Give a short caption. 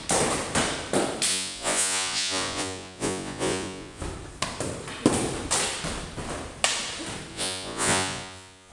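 Weapon-sparring strikes: irregular, rapid thuds and taps as practice weapons hit padded armour and each other, with feet moving on foam mats.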